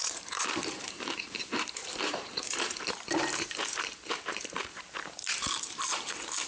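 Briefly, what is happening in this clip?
Close-up chewing of french fries: irregular crunches and small clicks from the mouth, quiet and scattered throughout.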